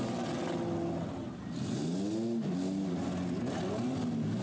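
Several demolition-derby minivan engines running and revving hard, their pitches rising and falling as they are floored and let off. A broad rush of noise about two seconds in.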